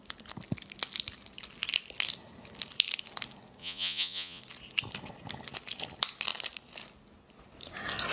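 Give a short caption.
Close-up eating of raw botan shrimp: the shell cracking and crunching between fingers and teeth, with chewing and many small crisp clicks.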